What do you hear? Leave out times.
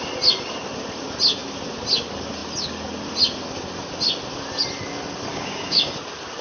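Small songbirds calling.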